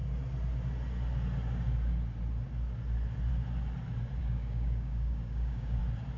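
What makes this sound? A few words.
diesel train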